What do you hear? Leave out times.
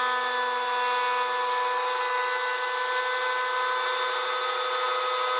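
CNC router spindle whining steadily as it mills an outline through thin aluminum sheet, with a cutting hiss under the whine.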